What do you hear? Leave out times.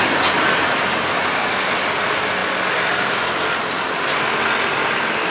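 Street traffic: cars and a small box truck drive past close by.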